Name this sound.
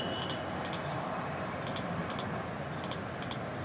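computer mouse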